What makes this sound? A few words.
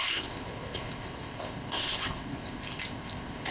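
wok cooking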